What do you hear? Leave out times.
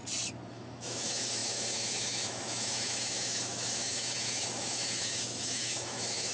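Airbrush spraying cold glaze.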